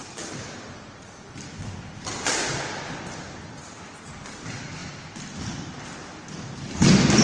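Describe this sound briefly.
Squash rally: the ball is struck by rackets and smacks against the court walls again and again, with shoes on the wooden floor.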